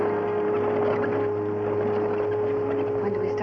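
Steady rumbling ride noise of a covered wagon on the move, with one low tone held steady over it. A man's voice starts in near the end.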